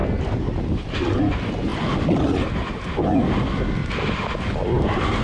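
Wind buffeting the microphone with a steady low rumble, over Cape fur seals calling in the colony: several short calls that rise and fall in pitch, scattered across the few seconds.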